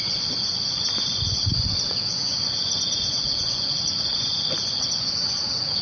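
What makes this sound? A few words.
insects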